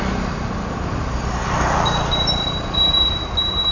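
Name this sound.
motorcycle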